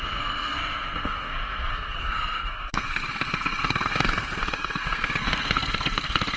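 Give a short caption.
Talaria Sting electric dirt bike riding.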